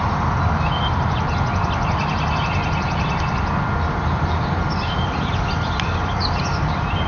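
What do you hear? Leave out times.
A yellow-bellied sapsucker tapping lightly and irregularly at tree bark while it works its sap wells. Under it runs a steady low outdoor rumble, with many short, high bird chirps scattered throughout.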